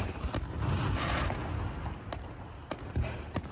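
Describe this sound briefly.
Aerial fireworks shells bursting.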